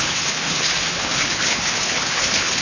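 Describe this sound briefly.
Steady rain falling on rooftops and a wet street, a dense even hiss.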